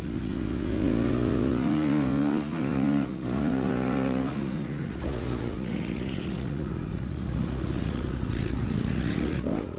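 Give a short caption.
Dirt bike engine under race load, heard from a camera on the rider: the revs climb and drop again and again as he works the throttle and gears, with a few sharp knocks from the bike over rough ground.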